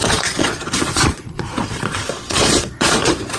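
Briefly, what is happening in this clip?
Paper banknotes rustling and crinkling in short, irregular bursts as bills are flipped through, pulled out and laid onto stacks by hand.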